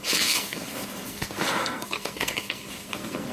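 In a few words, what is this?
plastic wrap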